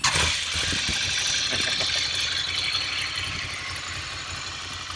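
Ducati Scrambler's air-cooled L-twin engine idling steadily.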